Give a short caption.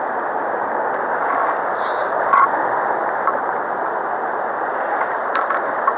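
Shallow river running steadily over a stony bed, with a few short sharp clicks.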